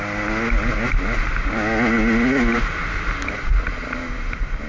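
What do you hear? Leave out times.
Dirt bike engine revving up and easing off again and again.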